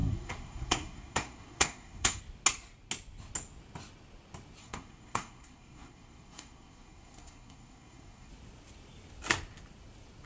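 Hammer striking a window frame in light, sharp blows: a run of about ten knocks, two or three a second, starting half a second in, then a few scattered taps and one louder knock near the end.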